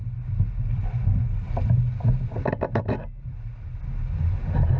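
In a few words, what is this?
ocean waves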